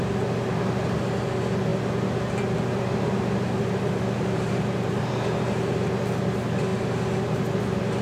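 A steady low mechanical hum with a few held tones, like a fan or appliance motor running without change.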